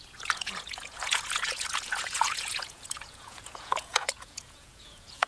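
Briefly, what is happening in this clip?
Water sloshing, splashing and trickling as hands wash pieces of shark meat in a basin of water, in irregular bursts.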